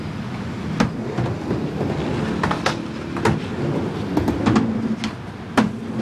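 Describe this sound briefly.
Skateboard riding a mini ramp: the wheels' rolling rumble swells and fades as the board goes back and forth, broken by a dozen or more sharp clacks of the board striking the ramp and its coping.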